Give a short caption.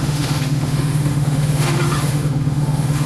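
An air compressor's engine drones steadily while compressed air forces water up and out of a borewell pipe, the water spraying and splashing into a pool.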